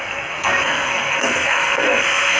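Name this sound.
stirring food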